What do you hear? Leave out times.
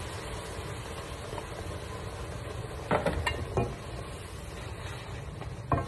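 Salmon in a cream sauce sizzling steadily in a frying pan.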